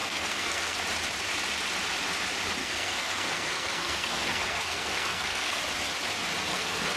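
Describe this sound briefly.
Lionel toy electric trains running on tinplate three-rail track: a steady rushing noise of metal wheels rolling on the rails.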